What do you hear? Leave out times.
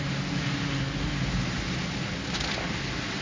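Inside a car driving through heavy rain: a steady wash of rain and wet-road tyre noise, with the engine running low underneath.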